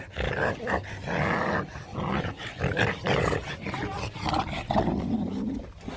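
An English bulldog and a French bulldog chasing bubbles, making a string of short, rough breathy noises and grunts, with a few brief higher-pitched sounds near the end.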